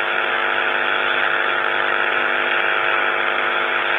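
Open space-to-ground radio channel carrying a steady static hiss with a constant hum of many overtones underneath, the sound of a keyed-open comm loop between transmissions.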